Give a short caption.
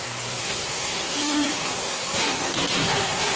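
Construction-site noise.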